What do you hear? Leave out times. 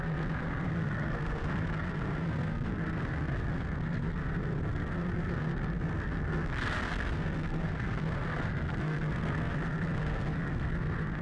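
Motorcycle engine heard from the bike, with wind on the microphone.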